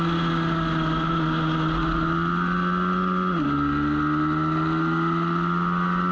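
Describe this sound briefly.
Pit bike engine running hard, its pitch climbing slowly.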